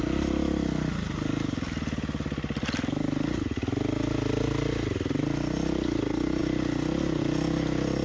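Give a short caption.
Dirt bike engine running continuously while being ridden, its pitch dipping and climbing back a few times as the throttle is closed and opened again.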